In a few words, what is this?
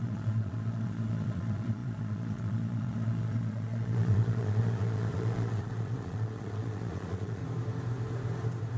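machine drone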